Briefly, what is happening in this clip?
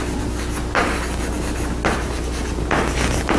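Chalk writing on a blackboard.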